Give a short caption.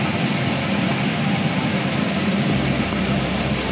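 Chicken wings deep-frying in hot sunflower oil in a wok: a steady sizzling, bubbling hiss.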